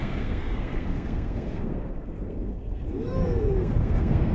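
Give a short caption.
Wind buffeting the microphone of a camera held out in the open air during a tandem paraglider flight. It is a steady, loud rush that swells and eases, with a faint high whistle coming and going.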